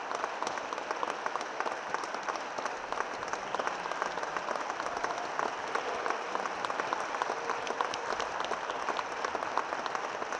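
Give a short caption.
Concert audience applauding.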